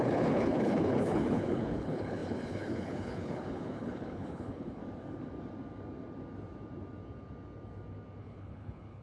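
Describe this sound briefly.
A New Jersey Transit train of Comet passenger coaches rolling past, its wheels clicking over the rail joints.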